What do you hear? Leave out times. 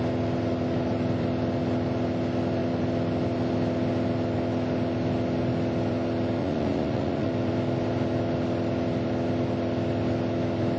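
Airliner cabin noise in flight.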